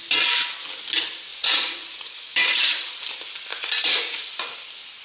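Krupuk crackers deep-frying in hot oil in a wok. The sizzling flares up suddenly about five times and dies away between flares.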